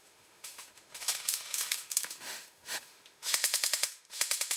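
Airsoft gun firing two rapid full-auto bursts in the last second and a half, each about half a second long, at roughly fifteen shots a second.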